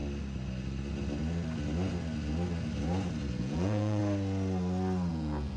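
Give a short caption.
Hyundai i20 Coupe WRC rally car's 1.6-litre turbocharged four-cylinder engine running while the car stands still, revved up and down again and again.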